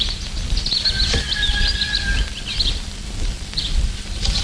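Birds chirping and twittering in short, high squiggly calls, with one held whistled note about a second in, over a steady low rumble; a couple of sharp knocks stand out, one about a second in and one near the end.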